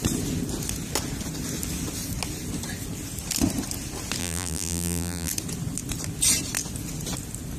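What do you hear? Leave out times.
Wood campfire crackling.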